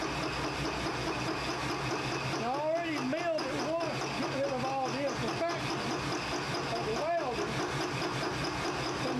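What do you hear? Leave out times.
Vertical milling machine running steadily with a fly cutter taking a light skim cut, about ten thousandths, across the top of a welded tool block to clean it up.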